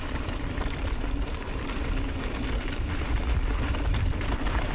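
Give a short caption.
Mountain bike descending a rough bike-park trail over brake bumps: a loud, steady rumble and rattle of tyres and bike on the rough ground.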